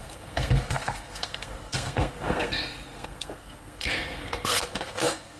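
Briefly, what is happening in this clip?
Irregular clicks and taps of a rubber stamp and stamping supplies being handled on a table, with a couple of short rubbing sounds as the stamp is wiped clean.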